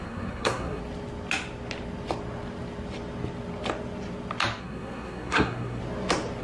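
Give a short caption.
Fingertips poking and pressing into a tub of homemade toothpaste-and-shampoo slime.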